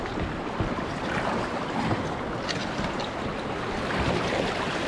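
River water rushing and splashing through rapids around a kayak, a dense steady wash with a few brief splashes.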